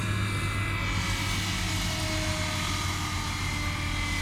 stodby, lolland, combined harvester
a combined harvester in a barley field - then stopping and run down of the machine - some wind
international landscapes - topographic field recordings and social ambiences